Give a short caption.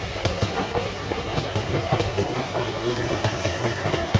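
Semboku Rapid Railway 7000 series six-car electric train pulling out of a station: its traction motors whine, rising in pitch as it gathers speed, over the wheels clacking on rail joints as the cars pass.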